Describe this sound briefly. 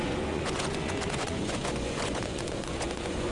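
Yamaha YZF-R1M's crossplane inline-four engine pulling hard.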